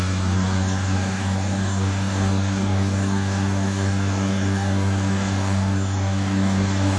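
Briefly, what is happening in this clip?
1943 GE 80-ton diesel-electric switcher under way, its diesel engine droning steadily.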